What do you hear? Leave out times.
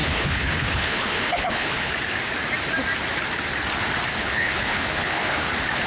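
Steady rush of running water.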